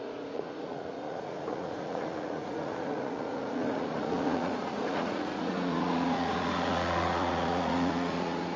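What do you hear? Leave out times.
Land Rover Freelander 2 driving slowly over a rough dirt track, its engine note rising and falling with tyre noise on the dirt.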